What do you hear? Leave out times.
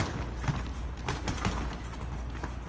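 Boxing-gloved punches landing on a hanging heavy bag.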